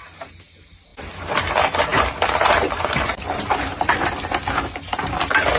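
Stainless-steel pet bowls clinking and scraping as canned wet pet food is stirred into them: a dense run of small clicks, scrapes and wet squishes starting about a second in.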